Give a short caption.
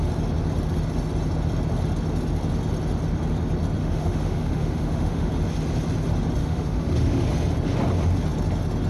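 Crane Pumps Sithe Envie chopper pump running with a steady low hum.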